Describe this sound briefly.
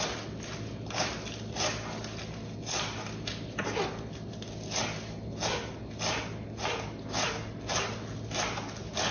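Kitchen knife chopping tomato, cucumber and bell peppers into small pieces.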